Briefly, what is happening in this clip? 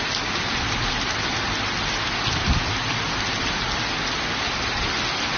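Heavy rain pouring down onto a flooded street and parked cars: a steady, dense hiss.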